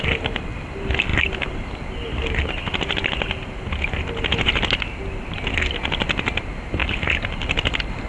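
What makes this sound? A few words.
bird bathing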